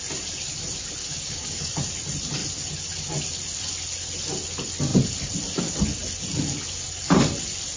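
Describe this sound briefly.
Water running steadily at a sink during clean-up, with scattered knocks and clunks of things being handled and moved.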